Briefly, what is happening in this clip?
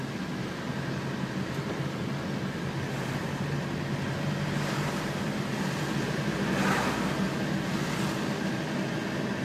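Steady engine drone and tyre noise heard from inside a moving vehicle on a wet road, with a few faint brief swishes.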